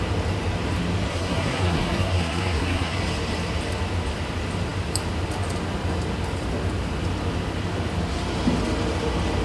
Kopli, Tallinn, Estonia - First snowflakes
I managed to capture first snowflakes hitting the metal roof. I accidentally noticed, it was snowing outside, so decided to try recording the snowflakes. I used Tascam DR-40 portable recorder (Capsules were set to X-Y stereo configuration) and cleaned my recording with Audacity native noise reduction plugin. Recording was done from my 4th floor window.